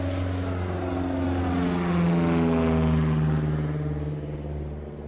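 A propeller airplane flying past: its engine drone swells to its loudest about one and a half to two and a half seconds in, then drops in pitch as it passes and fades away.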